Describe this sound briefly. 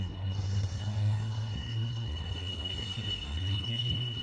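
Freight train cars of an intermodal train with auto racks rolling past, a steady rumble of wheels on the rails.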